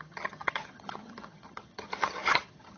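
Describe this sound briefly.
A small cardboard box for a folding phone bracket being opened by hand and its contents pulled out.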